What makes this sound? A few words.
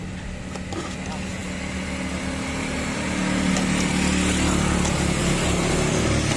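motor vehicle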